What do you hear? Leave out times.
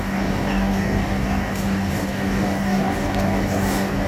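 A steady low machine hum that holds one pitch throughout, with a faint high tone above it and a few faint ticks.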